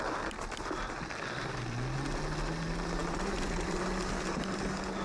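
A 72-volt, 5000-watt electric pit bike's motor whining as it pulls away on snow, its pitch rising over a couple of seconds and then holding steady, over a steady rushing noise.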